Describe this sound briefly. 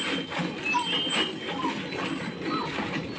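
Cow being milked by hand into a steel bucket: quick alternating squirts of milk hitting the milk already in the bucket, in a steady rapid rhythm.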